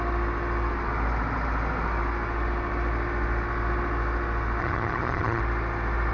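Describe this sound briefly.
Zetor Proxima 65 tractor's diesel engine running steadily at a constant speed, with a deep hum and a steady tone above it.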